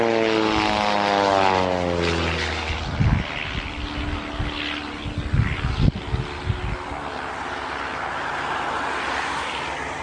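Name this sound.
propeller aircraft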